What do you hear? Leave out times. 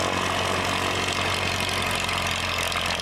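Cessna 140 light airplane's four-cylinder air-cooled engine and propeller running steadily.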